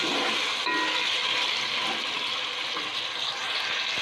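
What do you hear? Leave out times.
Sliced potatoes sizzling in hot oil in an aluminium pot, stirred with a wooden spatula.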